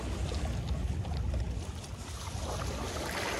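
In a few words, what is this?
lake waves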